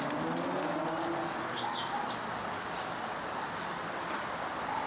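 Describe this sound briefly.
Outdoor garden ambience with birds calling.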